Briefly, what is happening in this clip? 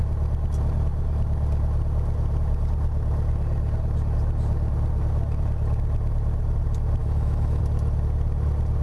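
Piper PA-28 Warrior III's four-cylinder Lycoming engine and propeller running steadily, heard from inside the cockpit.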